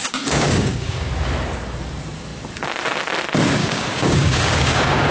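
Fireworks shells firing from ground mortar racks close by: a sharp bang at the start, a louder one about half a second later, a rapid volley of cracks near three seconds, two more heavy bangs soon after, and a lingering rumble.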